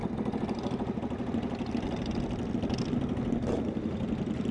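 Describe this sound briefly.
Cruiser motorcycle's V-twin engine running steadily at low speed as the bike rolls along, with other motorcycles close ahead.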